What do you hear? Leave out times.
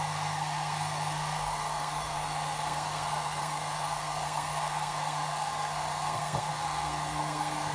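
Handheld hair dryer running steadily, blowing onto a vinyl phone skin to warm it.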